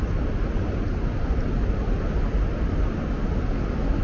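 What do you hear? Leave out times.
Steady low rumbling background noise of a large, near-empty indoor concourse, with no distinct events.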